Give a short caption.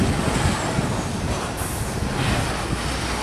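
Container semi-trailer truck driving slowly through a turn, its diesel engine running with a steady low rumble and a thin high whine.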